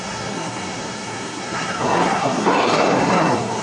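A gust of wind rushing up, loudest about three seconds in and then easing off, as the wind turbines' charging current climbs.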